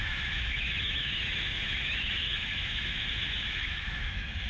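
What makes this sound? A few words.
wind noise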